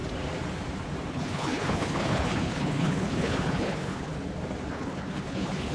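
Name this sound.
ocean waves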